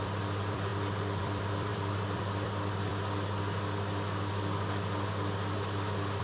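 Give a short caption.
Steady low hum and whir of reef-aquarium equipment, the return pump and circulation pumps running the tank and sump, with a faint even hiss of moving water.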